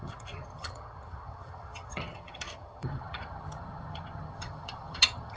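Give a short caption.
Scattered sharp metallic clicks and clinks of a wrench and bolts as a Yamaha F300 outboard's lower unit is unbolted and worked loose.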